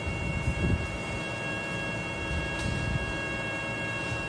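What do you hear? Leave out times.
Vacuum pumps of a leak-testing setup running steadily: a low hum with several steady high-pitched whine tones over it.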